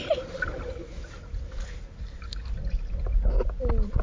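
Underwater sound picked up by a submerged camera: a muffled low rumble of moving water with scattered small clicks and gurgles, growing louder near the end.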